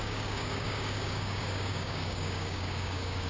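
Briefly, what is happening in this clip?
Tuk-tuk (auto rickshaw) engine running while riding, heard from the passenger seat, its pitch stepping up and down several times with changes of speed and gear.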